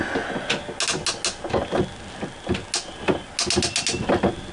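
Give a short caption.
Ratcheting PEX crimp tool being squeezed down on a half-inch clamp over a PEX fitting: its ratchet clicks over and over in uneven runs as the jaws close the clamp.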